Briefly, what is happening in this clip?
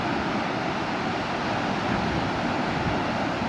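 Ocean surf: small waves breaking and washing up the beach in a steady rush, its level shifting slightly a few times.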